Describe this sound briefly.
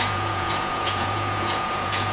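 Wooden gear pendulum clock ticking.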